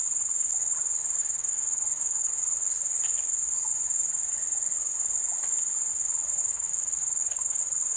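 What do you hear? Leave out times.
Steady high-pitched chorus of insects, a continuous shrill drone with no break, with a few faint ticks scattered through it.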